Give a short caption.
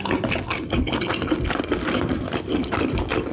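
Close-miked wet chewing and slurping of noodles in spicy soup: dense, irregular smacks and clicks of the mouth.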